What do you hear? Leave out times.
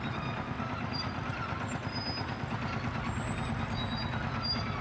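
Vintage farm tractor engines running steadily under load while ploughing, with a fast, even chugging beat.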